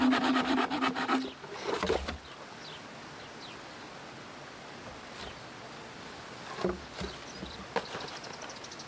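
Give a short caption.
Hand saw cutting through bamboo in several bouts of quick strokes with short pauses between them, the hollow stalk ringing with a steady note under the teeth.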